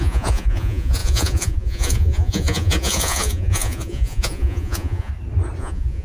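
Light clicking and rattling of small items being handled at a store rack, in a cluster of clicks about a half to three and a half seconds in, over a low steady hum.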